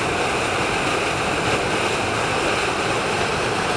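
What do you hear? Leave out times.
Small waterfall and the river rapids below it: water rushing over rock in a steady, unbroken wash.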